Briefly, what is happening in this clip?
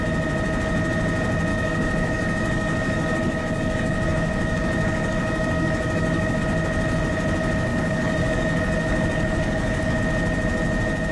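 Tour helicopter in steady flight, heard on board: a constant low engine and rotor rumble with a steady high whine over it.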